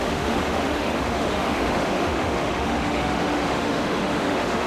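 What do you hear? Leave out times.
JR Kyushu electric multiple-unit trains pulling out along the platform: a loud, steady rumble of wheels on rail, with a motor whine that rises slowly in pitch as a train gathers speed.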